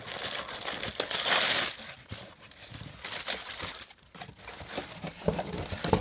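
Tissue paper rustling and crinkling as it is pulled back in a cardboard shoebox and sandals are lifted out, loudest about one and a half seconds in. A few soft knocks come near the end.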